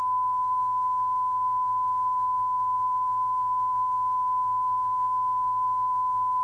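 Television test-card tone: a single steady high-pitched tone held unchanging over a faint low hum. It is the line-up tone broadcast with the test card before a station's sign-on.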